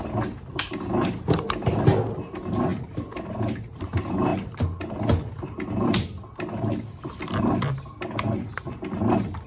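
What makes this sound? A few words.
washing machine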